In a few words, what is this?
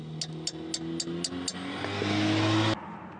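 ratchet wrench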